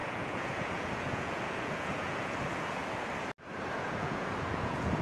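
Heavy rain pouring down steadily, a constant dense hiss. It cuts out for an instant about three seconds in, then continues.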